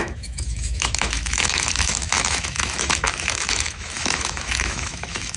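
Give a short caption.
Soft, crunchy dyed gym chalk blocks and chunks crushed and crumbled between bare hands: irregular crisp crunches and cracks amid a gritty, hissing crumble of powder.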